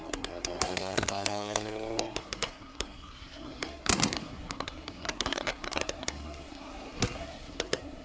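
Aerial fireworks shells bursting in quick succession, sharp bangs with crackling. A heavier pair of bangs comes about four seconds in.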